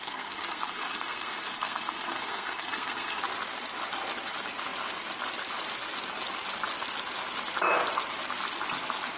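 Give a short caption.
Steady soft sizzling hiss of a clay tajine cooking on the heat.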